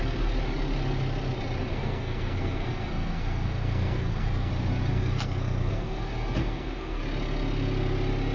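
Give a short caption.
Diesel engine of a New Holland TT4.65 tractor running steadily under load while it pulls a mounted plough, heard from inside the cab. A few faint sharp clicks come through.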